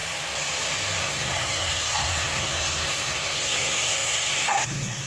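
Onion, vegetables and spices sizzling in oil in a pressure cooker as split pigeon peas (toor dal) are tipped in from a steel bowl. The sizzle drops a little about four and a half seconds in, and a single sharp metal clink follows just after.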